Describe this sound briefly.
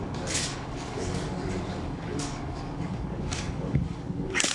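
Press cameras' shutters clicking now and then over a low murmur of voices in a room.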